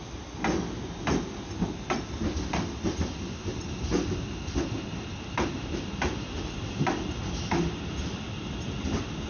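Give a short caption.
ScotRail Class 314 electric multiple unit passing slowly along the platform.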